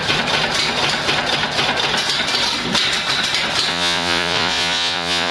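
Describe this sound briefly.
Fairbanks-Morse 15 HP stationary engine running steadily, a fast even mechanical clatter that keeps up without a break.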